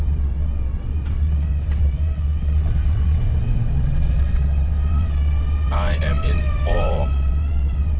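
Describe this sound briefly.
Alfa Romeo Alfetta engine heard from inside the cabin while driving.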